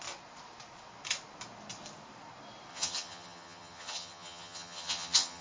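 Light, irregular clicks and taps of plastic laptop parts being handled, with about ten in all and the loudest a little past the middle, as a ribbon cable is fitted in the opened keyboard bay of a Dell Vostro 3550.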